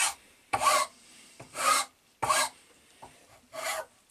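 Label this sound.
file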